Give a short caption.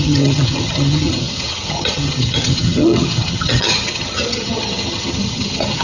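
Knife and fork clicking against a plate a few times while steak is cut and eaten, over a steady sizzling hiss.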